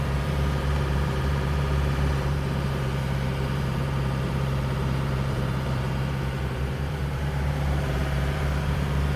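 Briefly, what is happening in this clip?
A towboat's engine running steadily under load while towing another boat on a line, heard as a continuous low engine drone.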